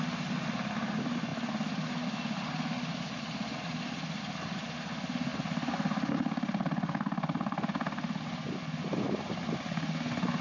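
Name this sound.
helicopter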